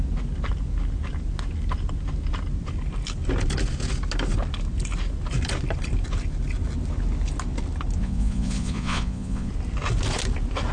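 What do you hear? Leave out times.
Close-up chewing of a turkey sandwich with shredded lettuce: soft, wet mouth clicks with a light crunch.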